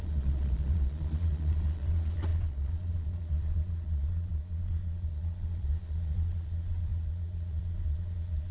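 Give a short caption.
Cabin noise of an Embraer 175 jet rolling along the ground after landing: a loud, continuous low rumble, with a few faint knocks and a faint steady whine.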